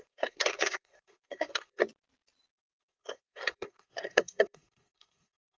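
Light taps and clicks on a bird feeder, coming in irregular clusters with short silent gaps between them.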